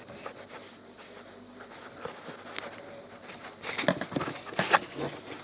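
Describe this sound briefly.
Cloth rustling with scattered light clicks and knocks as dark test fabric is handled and drawn out from under the presser foot of a vintage Frister & Rossmann sewing machine.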